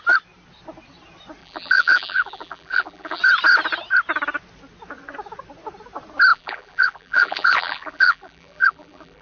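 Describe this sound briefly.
Northern pintail calls used as a duck-hunting lure: many short whistled notes, often in quick runs of two or three.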